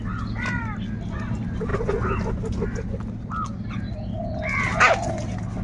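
A flock of house crows calling, a series of harsh caws with the loudest burst about five seconds in, over scattered sharp clicks.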